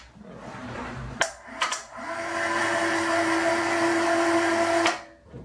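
Electric hoist on a small overhead bridge crane lowering a heavy lathe faceplate in a sling: a couple of sharp clicks about a second in, then the hoist motor runs with a steady whine for about three seconds and cuts off abruptly.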